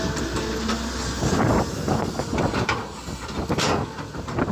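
Caterpillar hydraulic excavator's diesel engine running under load, with several knocks and rattles of dirt and clods as a bucketload is dumped into a steel dump-truck bed and the bucket then digs back into the soil.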